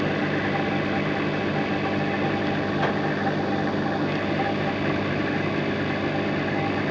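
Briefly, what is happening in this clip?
Steady hum and water circulation of a saltwater aquarium's pump.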